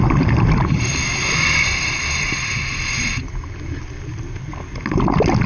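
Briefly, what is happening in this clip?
A scuba diver breathing through a regulator underwater: about four breaths, each a bubbling gush of exhaled air and a hissing draw of air through the demand valve.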